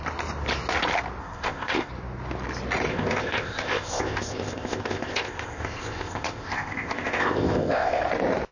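Freestyle skateboard on concrete: wheels rolling and the board clacking against the ground again and again as tricks are done, with a steady low rumble beneath. The sound cuts off suddenly near the end.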